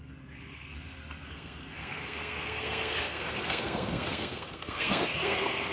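Radio-controlled Traxxas TRX-4 crawler fitted with a brushless motor, driven fast past at close range: the motor's whine and the tyres on gravel build up, are loudest as it goes by about four to five seconds in, then fade as it moves away.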